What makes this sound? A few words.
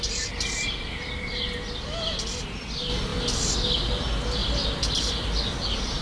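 birds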